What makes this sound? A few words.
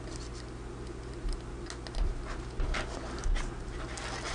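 wire handling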